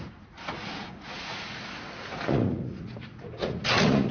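Sheet-metal evaporator coil being slid into an air handler cabinet: metal scraping along the rails, a thunk about two and a half seconds in, and a louder metal knock near the end.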